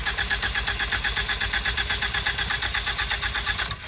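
Ford Focus ST four-cylinder engine cranking on the starter motor with its spark plugs out, a rapid even chug-chug of the pistons with the starter's whine over it, cutting off about four seconds in. This is a compression test: the cylinder builds about 150 psi, so it is not the bad one.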